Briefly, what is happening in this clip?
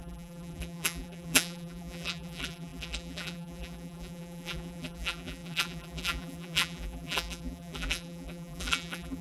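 Phillips screwdriver and small screws clicking and scraping against the steel mounting strap and metal canopy of a pendant light fixture as the screws are backed out: irregular light metallic clicks, some sharper than others.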